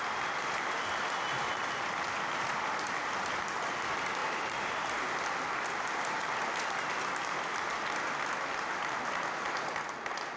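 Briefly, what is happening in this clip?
Large audience applauding steadily.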